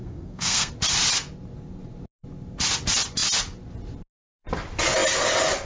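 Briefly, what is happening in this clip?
Aerosol can spraying: several short bursts.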